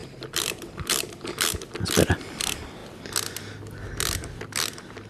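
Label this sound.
ratchet screwdriver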